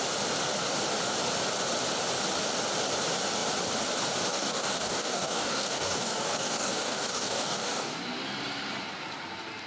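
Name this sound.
stream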